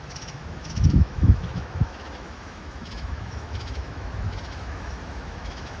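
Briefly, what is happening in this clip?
Insects chirping outdoors at dusk in a repeating series of short high pulses.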